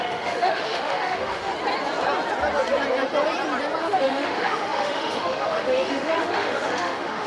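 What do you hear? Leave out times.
Crowd chatter: many voices talking at once, steady throughout, with no single voice standing out.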